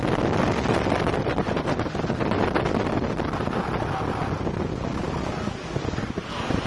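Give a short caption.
MINI Cooper S engine revving hard through an autocross run, heard from inside the car, with its tyres squealing several times through the turns.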